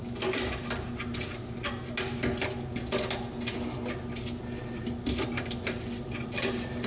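Pivot nut being screwed by hand onto a bathroom sink pop-up drain body over the pop-up rod's ball: irregular light clicks and scrapes of the threads, several close together about half a second in and again around two and a half to three and a half seconds in.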